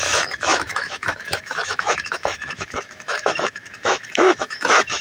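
Rapid, irregular panting close to the microphone, about three breaths a second, with the loudest breaths a little after three and a half seconds in.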